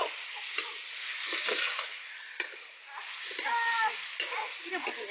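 Curry sizzling in a hot pan while it is stirred, with sharp knocks of a ladle against the pan, the loudest about two-thirds of the way through. A small child whimpers briefly at the start and again about two-thirds of the way in.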